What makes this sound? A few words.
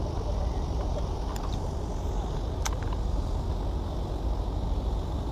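ambient noise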